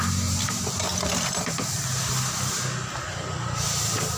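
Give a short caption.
A steady low mechanical hum, with scattered light clicks and knocks.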